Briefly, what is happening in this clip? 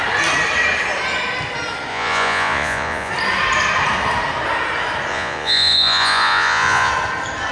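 Volleyball game sounds in an echoing gymnasium: the ball is struck sharply during a rally, with shouting and voices from players and spectators rising in swells.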